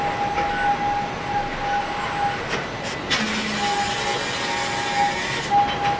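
Machine sounds of robotic welding on a car-body assembly line: a steady high whine that cuts in and out, a couple of sharp clicks a little after two and a half seconds in, then a hiss of about two seconds as the weld throws sparks.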